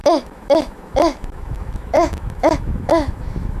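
A child's voice saying the short "e" sound of the letter E, six short syllables in two sets of three, each falling in pitch.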